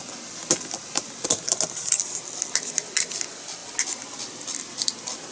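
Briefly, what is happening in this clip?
Irregular light clicks and taps of a small plastic model part and a paintbrush being handled during brush painting, about a dozen in all.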